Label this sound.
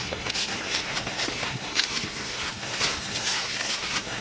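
footsteps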